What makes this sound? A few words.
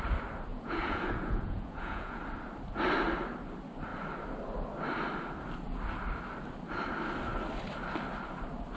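breathing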